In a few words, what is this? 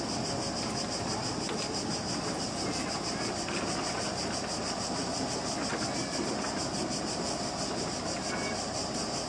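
engine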